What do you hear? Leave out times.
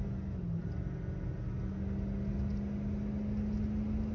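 A 2015 Ford F-250's 6.7 Powerstroke V8 turbodiesel accelerating hard at full throttle, heard from inside the cab. The automatic transmission shifts up through the gears, and the engine's pitch drops back at each shift over a heavy low rumble. The engine is running strongly on its freshly replaced fuel system.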